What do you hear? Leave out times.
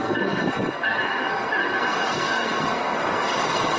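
Amtrak passenger train rolling slowly through curved yard track and switches, its wheels squealing in steady high tones over the rumble and clatter of the cars.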